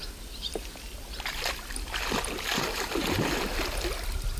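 Water splashing as a hooked carp thrashes at the surface while being played on a bent rod, the splashes scattered through the middle, over a steady low rumble.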